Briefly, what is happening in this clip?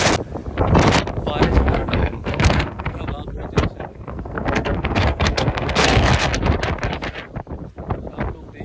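Strong storm wind gusting and buffeting the phone's microphone in uneven loud rushes that rise and fall.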